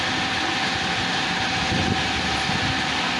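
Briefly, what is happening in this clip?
Bus terminal ambience: idling diesel buses and a steady mechanical hum, with a few brief low swells of engine noise as a bus moves across the forecourt.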